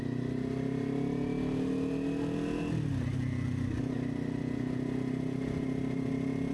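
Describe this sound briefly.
Kawasaki Ninja 400's parallel-twin engine heard from on the bike while riding.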